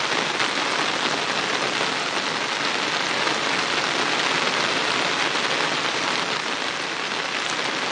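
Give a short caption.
Heavy rain falling steadily on waterlogged crop fields, an even, unbroken hiss.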